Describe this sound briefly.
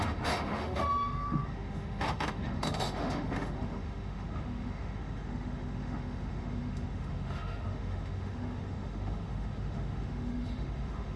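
Steady low rumble of heavy vehicle engines running.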